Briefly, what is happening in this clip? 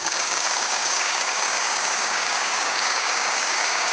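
A brief hush.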